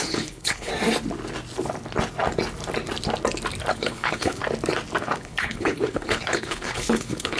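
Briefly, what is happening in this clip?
Close-miked eating: big bites of fried chicken dipped in cheese sauce, chewed with dense crackling and wet mouth sounds.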